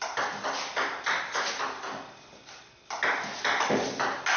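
Table tennis rally: the celluloid ball clicking back and forth off rubber paddles and the table top in quick sharp pocks. There is a brief lull of about a second midway, then another fast run of hits.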